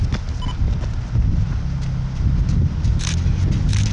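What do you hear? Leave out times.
Wind rumbling on the camera's microphone, with scattered sharp clicks of a runner's footfalls on the pavement as the runner passes close by.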